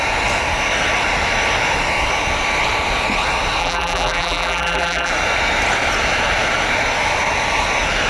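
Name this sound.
heat gun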